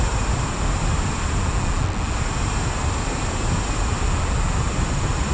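Strong wind buffeting the microphone in a steady, gusting rumble, over the continuous wash of surf breaking on the beach.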